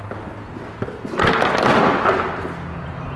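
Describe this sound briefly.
Glass-paned French door being unlatched and pushed open.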